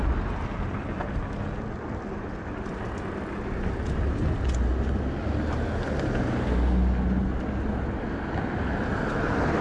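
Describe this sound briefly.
Riding noise from a Nakto F6 electric fat bike on the move: a steady rush of wind and rolling tyres with uneven low rumbling, broken by a few short knocks.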